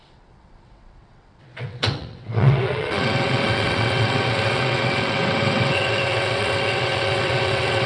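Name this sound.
lathe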